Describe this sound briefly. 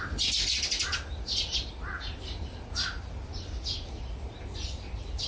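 Eurasian tree sparrows chirping in a busy, overlapping chatter.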